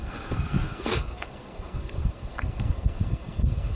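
A light breeze buffeting the microphone in uneven low gusts, with one short sharp noise about a second in.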